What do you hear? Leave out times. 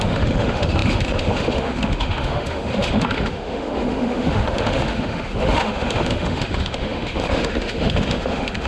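Mountain bike descending a dry dirt and rock trail at speed: wind buffeting the action camera's microphone, tyres rolling over loose dirt, and the bike knocking and rattling many times over bumps.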